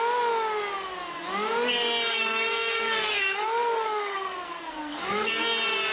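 Powerhouse PHM-1900BX 700-watt electric planer running with a high whine, cutting a palo china board in repeated passes. Its pitch sinks as the blades bite along the board and jumps back up between strokes, about three times.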